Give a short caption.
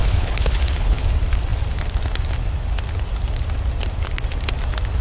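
Campfire burning.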